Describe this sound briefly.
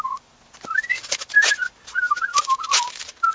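A man whistling a wandering tune in short phrases that mostly fall in pitch, over the crackling rips of painter's tape being pulled off the roll and pressed onto a stone sill.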